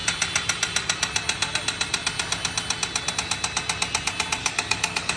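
JCB backhoe loader's diesel engine running with a steady, even clatter of about seven beats a second.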